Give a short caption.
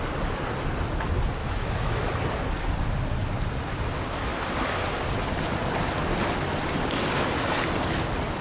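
Water rushing along the hull of a sailing yacht under way on open sea, with wind buffeting the microphone. A few louder wave splashes stand out.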